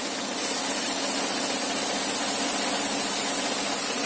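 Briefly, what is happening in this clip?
A stationary engine drives a circular saw bench with a steady hum while its blade rips thin boards.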